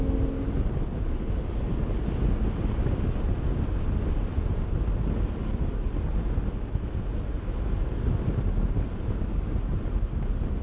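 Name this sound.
car engine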